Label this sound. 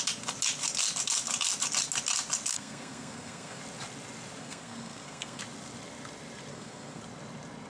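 dried noodles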